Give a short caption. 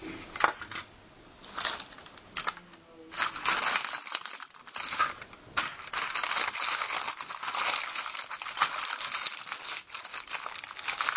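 A thin plastic sheet being handled and spread out by hand, crinkling.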